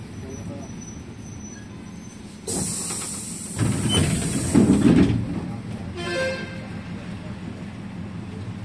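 Steady engine and road noise from inside a moving vehicle on a wet road, with a louder rushing noise starting about two and a half seconds in and lasting about three seconds, and a brief pitched sound just after it.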